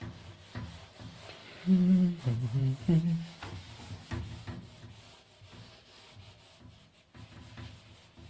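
Whiteboard eraser wiping marker writing off a whiteboard: repeated rubbing strokes. About two seconds in, a brief louder low-pitched hum lasts for about a second and a half.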